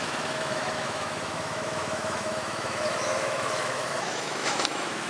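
Steady outdoor road-traffic noise, with a thin steady hum that stops about four seconds in.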